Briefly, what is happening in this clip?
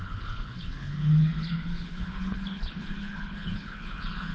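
Small birds chirping in short scattered calls over a faint, steady low engine hum from a distant garbage truck.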